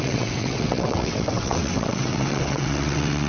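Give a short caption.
Heavy diesel trucks running at low speed as they pass.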